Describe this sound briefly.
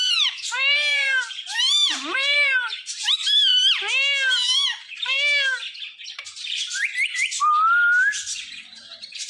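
Indian ringneck parakeet calling: a long run of rising whistles and chirps.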